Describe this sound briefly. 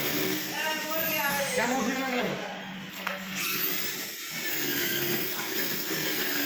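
A small motorcycle engine running steadily after a clutch plate change, with indistinct voices over it.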